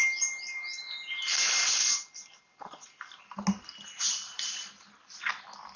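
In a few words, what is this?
leaves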